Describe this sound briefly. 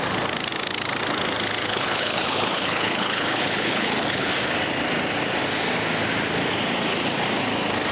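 Aircraft turbine engines running steadily on the apron: a constant loud roar with a whine above it and no pauses.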